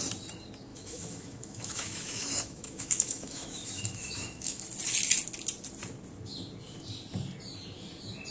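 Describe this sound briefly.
Masking tape being peeled off the edges of a sheet of watercolour paper.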